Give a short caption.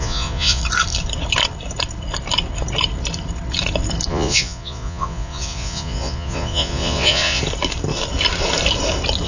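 Close-miked chewing and biting of French fries and baked cheese bread, many small moist clicks.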